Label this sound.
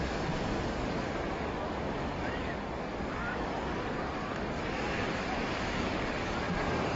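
jet engine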